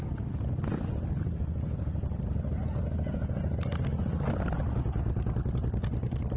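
Engines of a group of heavy cruiser motorcycles running, a loud, steady low sound with a fast even pulse.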